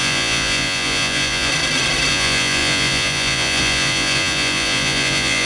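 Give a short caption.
Drivetrain whine of an Axial SCX10 Honcho 1/10-scale RC rock crawler, heard from a camera mounted on the truck: the electric motor and gears whine steadily while driving, the pitch rising and falling several times as the speed changes.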